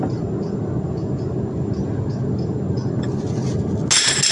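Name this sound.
metal frame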